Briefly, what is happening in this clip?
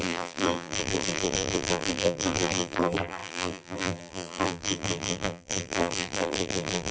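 Hand hammer repeatedly striking a steel chisel, cutting a groove into a brick wall for electrical wiring pipe.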